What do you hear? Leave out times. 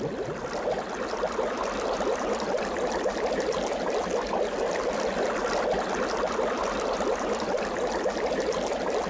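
Water bubbling and gurgling.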